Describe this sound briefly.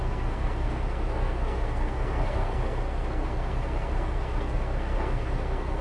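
Car engine and tyre noise on wet asphalt, heard from inside the car.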